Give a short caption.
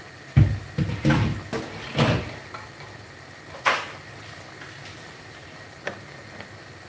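Kitchen clatter of things being handled.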